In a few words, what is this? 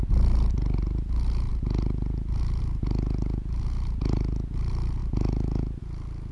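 cat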